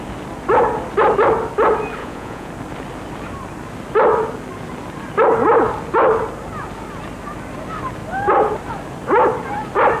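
A dog barking in short clusters of two or three barks, about a dozen in all.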